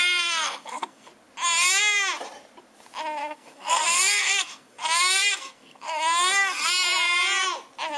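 Two newborn babies crying in turns, in a series of loud wails up to about a second each with short gaps between, the cries overlapping near the end.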